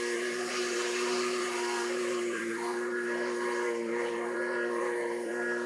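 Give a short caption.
Countertop blender motor running steadily, puréeing roasted butternut squash.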